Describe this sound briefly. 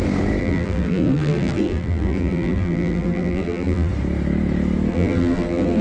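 Kawasaki 250F four-stroke single-cylinder motocross engine, ridden hard round the track. It revs up and drops back over and over.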